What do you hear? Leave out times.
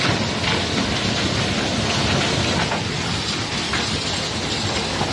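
Hail mixed with heavy rain pelting paving stones and lawn: a dense, steady hiss full of sharp ticks from hailstones striking.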